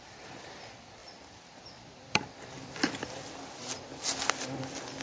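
Footsteps crunching and rustling through dry leaf litter, starting about three and a half seconds in, after a single sharp click about halfway through.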